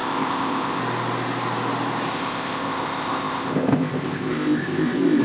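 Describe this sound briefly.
Greater Anglia diesel multiple unit approaching and running in alongside the platform.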